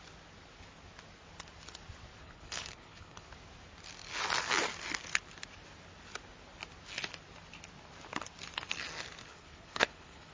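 Plastic food packaging crinkling and tearing in the hands as the lid is peeled off a small plastic container, with a longer burst of crackling about three and a half seconds in and scattered crinkles and clicks after it.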